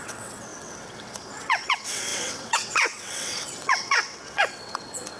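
Rooks and jackdaws calling: seven short, sharp calls, mostly in quick pairs, between about one and a half and four and a half seconds in.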